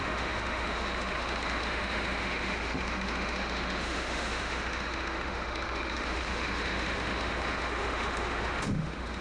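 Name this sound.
truck engine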